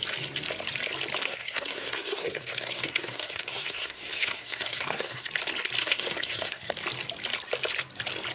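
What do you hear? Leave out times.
Water running and splashing steadily.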